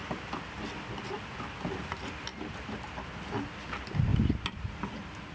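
Metal spoon clicking and scraping against the inside of a mortar as a chili dipping sauce is stirred, over a steady hiss. A low thump comes about four seconds in.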